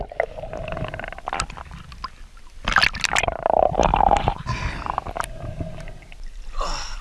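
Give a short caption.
Muffled underwater rumbling and gurgling picked up by a GoPro inside its waterproof housing.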